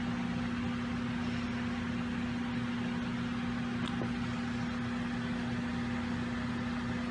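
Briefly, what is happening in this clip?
A steady background hum with one constant low tone over an even hiss.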